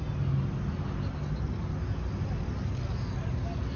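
Road traffic on a city street: passing cars make a steady low rumble.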